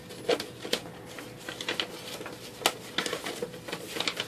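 A printed sheet of letter-size paper being unfolded and folded by hand: irregular crisp rustles and crackles, with one sharper crackle about three seconds in.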